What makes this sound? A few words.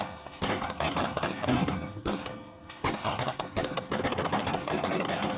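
fireworks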